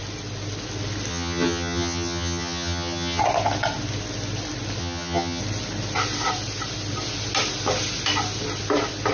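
Onions and tomatoes frying in oil in a metal pan with a steady sizzle, while a steel spoon clinks against the pan a few times and then scrapes and knocks as the masala is stirred, most busily in the last few seconds.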